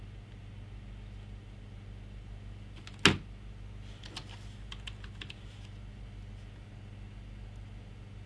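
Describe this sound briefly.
Keystrokes on a computer keyboard navigating a BIOS menu.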